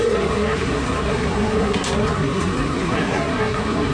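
Running noise inside a passenger train: a steady low rumble with a whine that slowly falls in pitch, and a short click about two seconds in.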